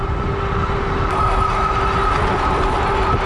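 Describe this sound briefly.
Electric bike riding fast on pavement: wind rumble on the microphone and fat tyres rolling on asphalt.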